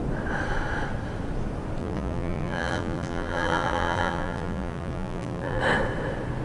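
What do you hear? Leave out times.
A person's breathy gasps and sobs, coming in short bursts.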